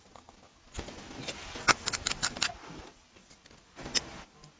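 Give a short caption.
Small clicks and light scraping of watchmaker's tweezers and watch parts being handled on a wristwatch movement, in two short spells, the first with several sharp clicks.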